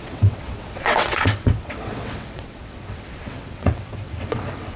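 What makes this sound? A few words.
cordless drill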